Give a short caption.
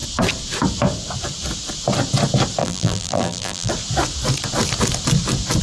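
A knife blade scraping scales off a bluegill on a plastic cutting board, in quick irregular strokes. A steady chorus of insects runs underneath.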